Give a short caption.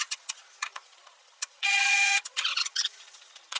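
Resistance spot welder buzzing with mains hum as it welds sheet steel.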